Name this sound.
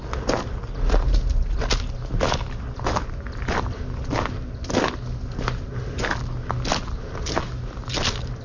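footsteps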